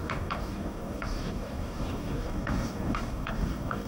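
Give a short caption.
Chalk writing on a blackboard: an irregular run of faint, short taps and scratches as letters are chalked.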